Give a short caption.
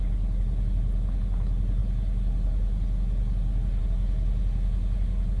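Mercedes-Benz W166 M-Class/GLE engine idling, a steady low rumble.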